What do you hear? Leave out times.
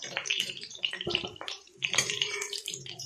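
Cauliflower florets sizzling in hot oil in a steel kadhai, with a slotted steel spoon scraping and clicking against the pan as the fried pieces are lifted out.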